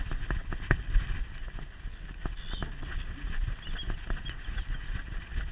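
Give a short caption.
GoPro camera strapped to a Staffordshire bull terrier's back, jostled as the dog moves: a steady low rumble with rapid irregular knocks and clicks from the mount and the dog's steps.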